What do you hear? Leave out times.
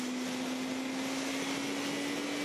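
Yamaha R1 inline-four engine at highway cruise over a steady rush of wind.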